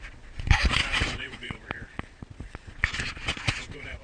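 Footsteps crunching in snow, with scraping and rubbing handling noise from a body-worn camera. Two louder noisy bursts come about a second in and near the end.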